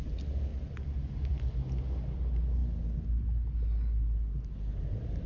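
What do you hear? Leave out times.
Wind buffeting the microphone with a heavy low rumble, and a few faint clicks.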